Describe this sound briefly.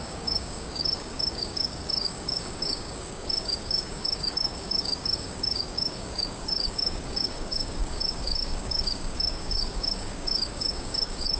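Crickets chirping faintly in a quick, regular rhythm over a steady high-pitched trill.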